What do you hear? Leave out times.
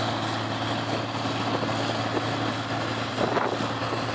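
Heavy diesel machinery running steadily, with a constant low engine hum under a dense mechanical din.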